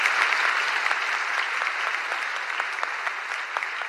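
Audience applause: dense clapping that slowly dies down.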